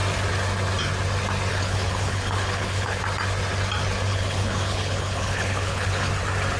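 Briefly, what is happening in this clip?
Chopped vegetables and sambar powder sizzling gently in an aluminium pressure cooker as they are stirred, with a few light clicks of the spoon against the pot and a steady low hum underneath.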